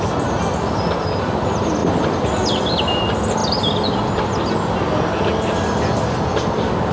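A horse's hoofbeats, muffled on the sand of a dressage arena, over a steady outdoor hiss. A single sharp click comes about two seconds in, and a few bird chirps follow just after it.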